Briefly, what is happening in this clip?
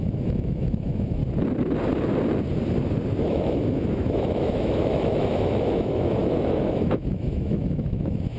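Wind rushing over a helmet camera's microphone as a skydiver turns under an open parachute: a loud, steady, low rush.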